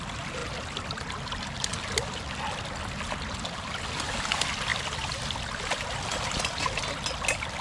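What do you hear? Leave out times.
Shallow creek running fast and steady around a wading trapper's legs and a snag of debris, with occasional brief clicks and small splashes as the trap and debris are pulled up out of the current.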